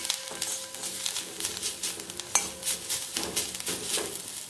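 Sliced onions sizzling in a little oil in an iron kadhai while a wooden spatula scrapes and taps against the pan as they are stirred.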